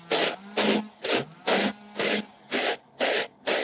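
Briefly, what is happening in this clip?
Hair brush strokes through curly hair coated in conditioner.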